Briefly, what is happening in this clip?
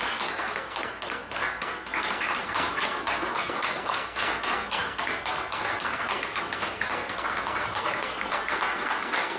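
Theatre audience applauding during the curtain call.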